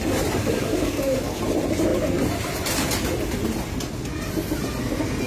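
Domestic pigeons cooing steadily in a loft, many birds overlapping, with a few short clicks about two and a half seconds in.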